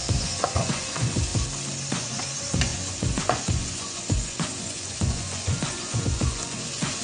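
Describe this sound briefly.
Shrimp, chilies and onion sizzling in a hot nonstick wok while a wooden spatula stirs them, with frequent clicks and scrapes of the spatula against the pan.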